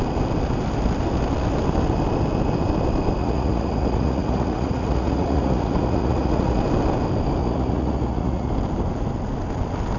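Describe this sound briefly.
Motorcycle ride at road speed.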